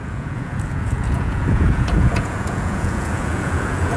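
Steady low rumble that swells briefly about two seconds in, with a few faint metallic clicks and taps of a ratchet wrench turning a spanner tool to tighten a tilt-and-trim cap.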